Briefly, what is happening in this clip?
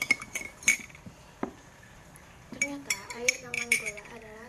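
A metal spoon stirring in a glass mug: rapid clinking against the glass with a bright ringing tone, in several spells separated by short pauses.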